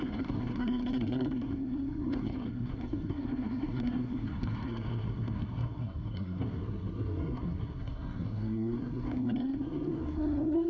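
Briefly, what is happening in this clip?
Kawasaki ZX-6R 636 inline-four engine heard from onboard at track speed over steady wind rush. The engine note falls as the bike slows for a corner.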